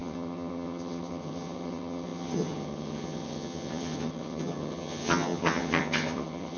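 Large cardboard shipping box scraping and knocking as it is lifted up off a packed motorbike: a thump about two seconds in, then a cluster of sharp scrapes and knocks near the end. A steady hum runs underneath throughout.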